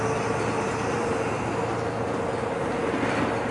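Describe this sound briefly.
City bus driving along, heard from inside the cabin: steady engine and road noise with a constant whine.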